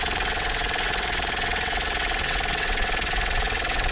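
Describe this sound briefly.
Small water pump on a rain-catch tote running with a steady hum while it fills a tank.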